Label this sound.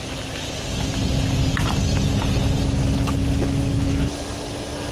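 wind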